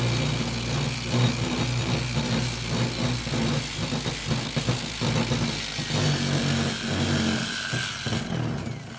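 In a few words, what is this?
angle grinder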